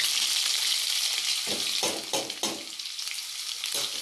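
Sliced onions sizzling as they fry in hot oil with cumin seeds in a kadhai, just tipped into the oil, the sizzle easing a little as it goes on. A few quick knocks, most likely a utensil against the pan, come about two seconds in and once more near the end.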